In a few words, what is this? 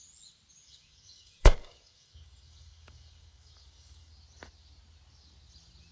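wood knock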